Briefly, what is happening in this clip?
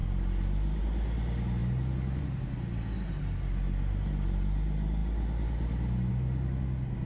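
Semi truck's diesel engine pulling through town at low speed.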